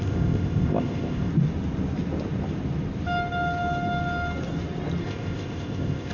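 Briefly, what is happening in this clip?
Marina ambience: a steady low hum with wind on the microphone.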